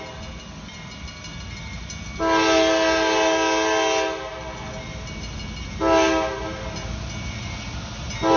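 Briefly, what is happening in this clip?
Norfolk Southern freight locomotive's multi-chime air horn sounding a series of blasts, the first four in the long, long, short, long pattern of a grade-crossing signal, over the low rumble and wheel clatter of the moving train.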